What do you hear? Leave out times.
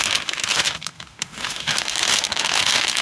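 Plastic snack bag crinkling as hands open it and rummage inside.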